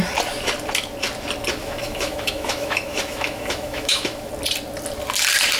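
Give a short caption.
Close-miked eating of crunchy hard-shell tacos: a long run of crisp crackles from biting and chewing the shells, with two brief murmurs from the eater and a steady hum underneath.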